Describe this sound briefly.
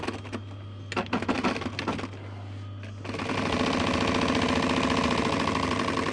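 Industrial sewing machine stitching a zip onto cushion fabric.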